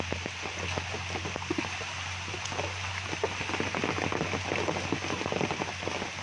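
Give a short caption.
Steady rain falling, with many close raindrops striking sharply and irregularly over an even wash of rain noise.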